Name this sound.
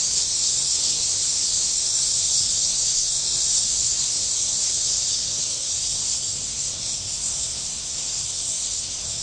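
cicadas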